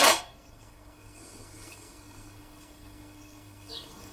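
Spot welder firing once on a steel patch panel: one short, loud burst lasting about a third of a second, followed by a faint steady hum.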